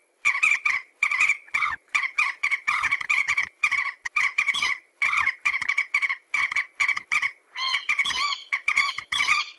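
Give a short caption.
Common moorhens calling.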